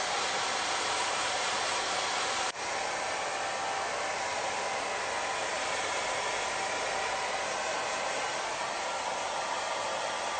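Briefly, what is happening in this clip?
Handheld hair dryer running steadily while drying wet hair.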